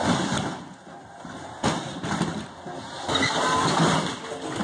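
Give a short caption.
A sumo robot built from an electric wheelchair, driven by its two 2 HP motors, rams and shoves a dishwasher across a concrete floor. It makes a steady clatter of scraping and rattling metal.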